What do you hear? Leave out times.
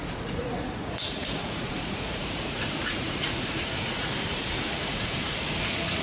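Sharp plastic clicks and light taps as a slim tool is worked along the seam of a laptop's plastic bottom panel.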